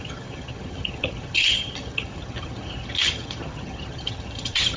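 Crab leg shell cracked and snapped apart by hand: three sharp cracks about a second and a half apart, with small crackles of shell between them.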